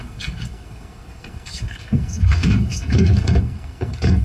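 Uneven low rumble of wind buffeting the microphone on an open boat deck, with scattered knocks and clatter, busiest from about two seconds in.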